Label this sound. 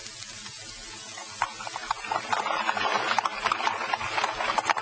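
horse hooves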